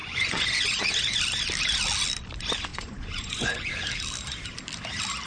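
Fishing reel cranked quickly to bring in a hooked bass, a fast mechanical chatter with a few sharp clicks.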